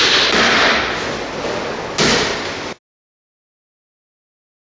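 Three sharp impacts, the first two close together and the third about a second and a half later, each echoing away as in a large hall; then the sound cuts off abruptly to dead silence.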